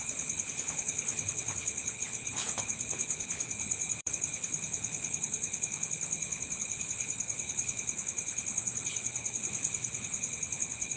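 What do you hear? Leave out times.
Insects trilling steadily at a high pitch in a fast, even pulse.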